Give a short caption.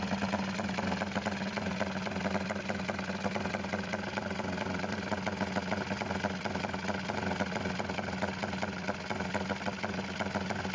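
Honda Tiger single-cylinder engine, freshly rebuilt and bored out to 270cc and still being broken in, idling steadily through an open aftermarket exhaust with a dense, rapid beat.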